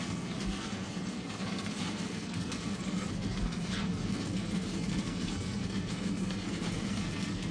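Steady low hum with an even hiss over it, and a couple of faint soft bumps.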